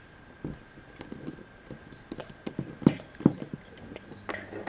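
Light plastic taps and clicks of Littlest Pet Shop toy figures being moved and hopped on a table and rock: an uneven scatter of quick knocks, the two loudest about three seconds in.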